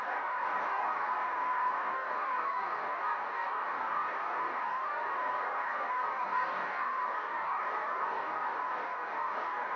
Maribor, Slovenia - one square meter: metal and concrete gate
a metal grid within a concrete gate divides one section of the parking lot from the other. it vibrates with the wind and captures surrounding sounds. recorded with contact microphones. all recordings on this spot were made within a few square meters' radius.